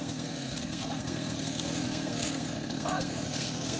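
Husqvarna two-stroke chainsaw idling steadily, not cutting, with no revving.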